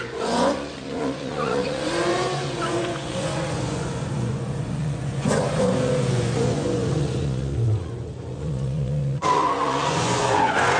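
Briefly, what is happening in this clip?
Car tires squealing in long, wavering, repeated squeals as cars do donuts or burnouts, with an engine running hard underneath.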